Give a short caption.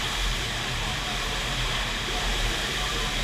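FlowRider wave machine's pumped sheet of water rushing steadily up the ramp, with a low steady hum underneath.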